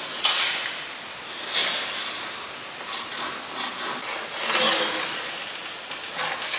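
Graphite pencil scratching on wood as lines are traced along the edge of a steel plate and a wooden batten: several short, faint scratching strokes with light handling of the wood.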